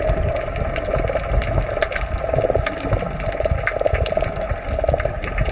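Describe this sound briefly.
Muffled underwater sound picked up by a GoPro in its waterproof housing: a steady hum over a wavering low rumble, with scattered faint clicks.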